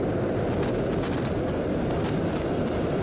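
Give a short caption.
Steady drone of a jump plane's engine and propeller heard from inside the cabin.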